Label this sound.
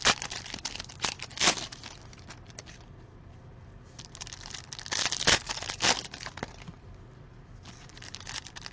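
plastic wrapper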